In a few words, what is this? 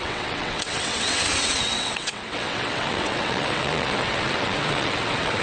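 cordless drill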